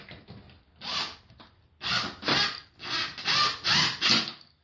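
Power drill driving a wood screw into a plywood boat transom in about six short, harsh bursts. The screw is off center, pulls the transom out and breaks through the wood.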